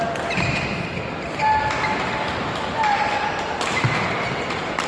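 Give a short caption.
Badminton rallies: rackets striking the shuttlecock in sharp, irregular cracks and court shoes squeaking on the floor, over the chatter of a busy sports hall.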